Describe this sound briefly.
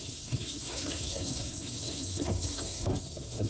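Tap water running into a stainless steel sink and splashing over a vacuum cleaner's cyclone and filter assembly as it is washed and scrubbed with a bristle brush.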